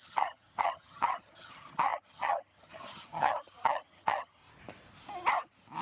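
Dog barking rapidly and repeatedly, about two sharp barks a second, at a helper who teases it with a rag in protection (obrana) training.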